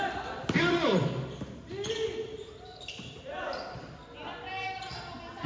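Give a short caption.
A basketball game: players shouting and calling out on the court. A few sharp knocks.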